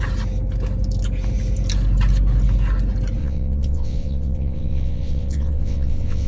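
A man chewing a mouthful of KFC Chizza, fried chicken topped with pizza sauce and cheese, with many small wet mouth clicks, over a steady low hum in the car.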